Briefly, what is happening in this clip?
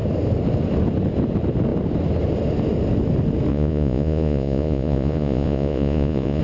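Honda CBR1000RR sportbike's inline-four engine cruising at a steady, easy pace, its pitch drifting gently up and down. Heavy wind rush on the microphone runs under it throughout.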